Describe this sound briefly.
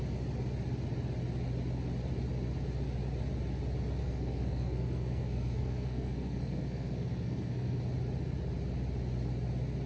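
Light aircraft's piston engine and propeller in flight, a steady low drone heard from inside the cabin.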